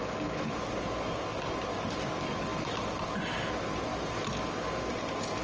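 Scattered light clicks and rustles of hands handling electrical wires and wire nuts in a plastic wall switch box.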